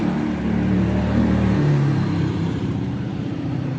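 A road vehicle's engine running close by, its pitch shifting about two seconds in, over a steady hiss of street traffic.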